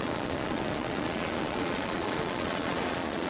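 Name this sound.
ship wake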